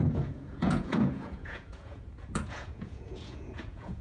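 A few short, sharp knocks and clatters, about four in all, the loudest two close together about a second in.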